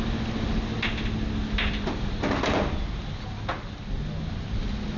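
Wind rumbling on the microphone over a steady engine hum, broken by several sharp knocks, the loudest about two and a half seconds in.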